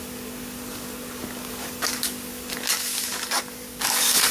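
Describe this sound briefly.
Ugg Classic Mini sheepskin boots stepping and scuffing on a wooden floor: a few short taps and scrapes.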